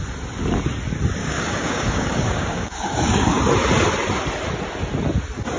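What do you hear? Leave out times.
Ocean surf washing onto a beach, with wind rushing over the microphone.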